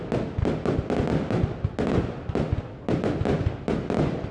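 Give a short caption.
Fireworks display.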